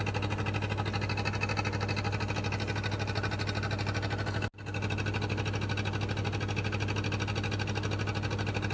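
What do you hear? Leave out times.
A steady low mechanical hum with a fast, even pulse, like a motor running.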